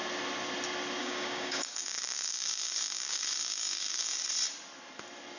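MIG welder arc crackling steadily for about three seconds. It starts about two seconds in with a few sharp pops and cuts off suddenly near the end. The machine is set with too much voltage and wire speed for thin car-body sheet, hot enough to melt holes in it.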